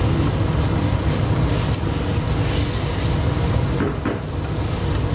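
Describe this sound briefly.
Minced beef frying in hot oil with aromatics, a steady loud sizzle.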